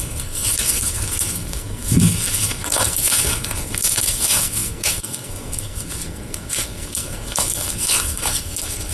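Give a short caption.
Slime being squished, kneaded and stretched by hand, giving a continual stream of small sticky crackles and pops, denser and louder in places.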